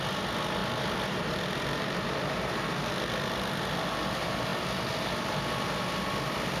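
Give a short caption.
Street-cleaning machinery clearing fallen leaves, led by a truck-mounted street sweeper running steadily: a loud, even mechanical drone.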